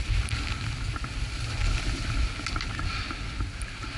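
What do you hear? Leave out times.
Skis hissing and scraping over packed snow at speed, with wind rumbling on the microphone and occasional clicks.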